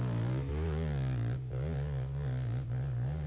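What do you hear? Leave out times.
Dirt bike engine revving hard on a steep hill climb, its pitch rising and falling as the throttle is worked.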